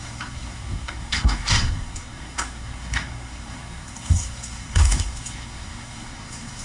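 A house door being pushed shut with a sharp knock about one and a half seconds in, keys jangling, and another sharp knock about four and a half seconds in.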